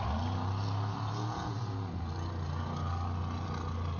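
Bounty Hunter monster truck's engine revving hard. The pitch rises in the first second or so, then holds at high revs as the truck drives across the dirt.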